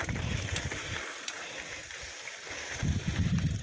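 Knobby-tyred mountain bike rolling along a gravel dirt road, with wind buffeting the microphone in gusts, strongest near the end, and a couple of sharp clicks.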